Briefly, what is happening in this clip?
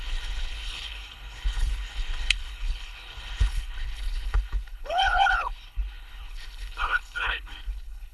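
Mountain bike descending a dirt trail.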